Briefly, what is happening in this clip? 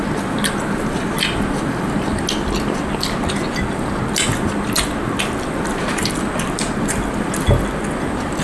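Close-up eating sounds: a person chewing rice and fermented fish, with irregular small wet clicks and lip smacks over a steady low hiss.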